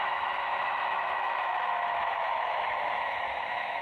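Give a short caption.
DCC sound decoder in a Heljan OO gauge Class 128 diesel parcels unit playing its diesel engine sound through the model's small speaker as the unit pulls away.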